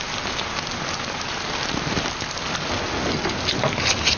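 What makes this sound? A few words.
rain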